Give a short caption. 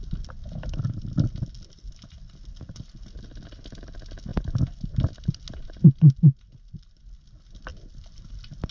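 Muffled underwater sound picked up by a camera in a waterproof housing while a spearfisher swims over a reef: irregular low thuds and water movement, with a faint crackling hiss above.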